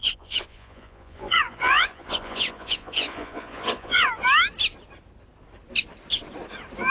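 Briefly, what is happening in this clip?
Birdsong.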